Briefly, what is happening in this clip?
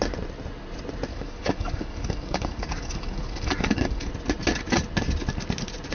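A rubber-gloved hand rubbing and scraping a small metal model streetcar shell across a surface, working off old paint that the stripper has softened.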